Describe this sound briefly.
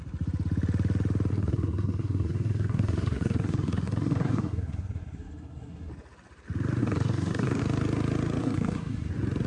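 Motorcycle engine running as the bike is ridden.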